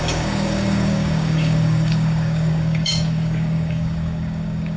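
Spoons clinking on plates during a meal: a few light clinks and one sharper clink about three seconds in, over a steady low hum.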